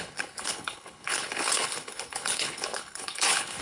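Plastic bag of freeze-dried candy being handled and rummaged, crinkling in irregular bursts, with the loudest crackle near the end.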